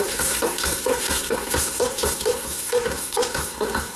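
A spatula stirring a thick mixture of condensed soups and vegetables in a nonstick pot, scraping and clacking against the pot about four times a second, with the mixture sizzling on the burner underneath.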